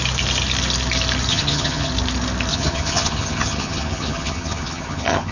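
Hot mustard oil sizzling in a wok with many small crackles, just after pieces of bhola fish have been fried crisp in it, and a metal spatula scraping in the pan. A single sharp knock, the loudest sound, about four and a half seconds in.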